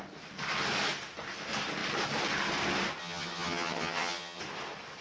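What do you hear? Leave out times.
Brown kraft paper wrapping being pulled off a cardboard box and crumpled by hand.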